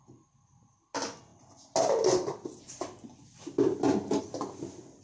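A series of sharp knocks and clatters from a steel mixer-grinder jar and steel utensils being handled, as the jar is set onto the mixer base and its lid put on, with short silences between.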